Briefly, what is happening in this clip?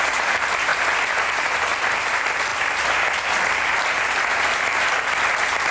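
Studio audience applauding, a steady even clapping throughout.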